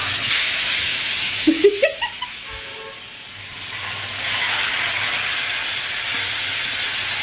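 Marinated chicken pieces sizzling in hot oil as they are tipped from a steel bowl into a metal kadai, a steady hiss. A few metal clinks come around one and a half seconds in. The sizzle swells again about halfway through as more chicken goes into the pan.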